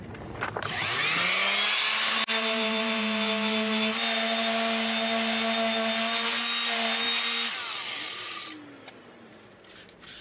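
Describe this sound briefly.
Electric detail sander sanding a fiberglass cap rail.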